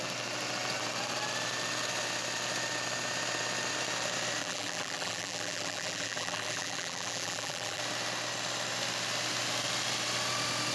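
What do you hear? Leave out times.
Singer 20U industrial zigzag sewing machine stitching free-motion satin-stitch embroidery. It runs steadily, speeding up and slowing down.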